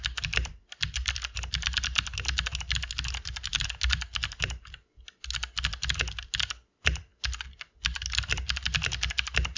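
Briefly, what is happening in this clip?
Typing on a Royal Kludge RK84 mechanical keyboard fitted with NovelKeys Sherbet clicky switches: fast, continuous keystrokes with a higher-pitched click, in runs broken by several brief pauses.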